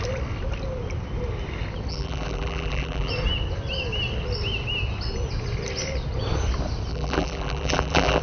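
A hooked tench splashing at the surface while a fishing reel is wound in, over steady outdoor background noise. There are a few short high chirps in the middle and several sharp splashes or knocks near the end.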